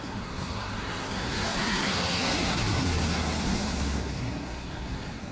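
A motor vehicle passing by: engine hum and road noise rise to a peak about two and a half seconds in, then fade.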